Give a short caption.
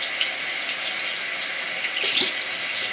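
Kitchen tap running steadily into a stainless steel sink as salmon fillets are rinsed under it.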